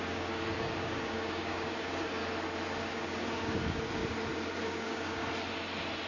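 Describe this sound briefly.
Boat travel lift's engine running steadily, a constant whine over a low hum.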